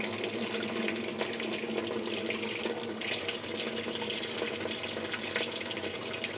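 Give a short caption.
Water running steadily into the tub of a Whirlpool Direct Drive top-load washer from its fill inlet as the machine fills, splashing through a cleaner sachet held in the stream.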